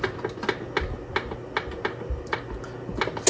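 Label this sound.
oven keypad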